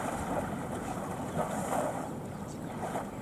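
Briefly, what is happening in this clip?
Water sloshing and splashing as Sri Lankan elephants wade and jostle each other in a lake, in several short louder surges, over a steady low rumble of wind.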